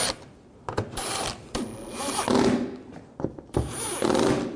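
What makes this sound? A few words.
impact driver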